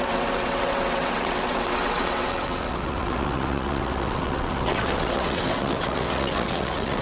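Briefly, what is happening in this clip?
John Deere 8820 Turbo combine harvester running in barley: its turbocharged diesel engine and threshing machinery drone together.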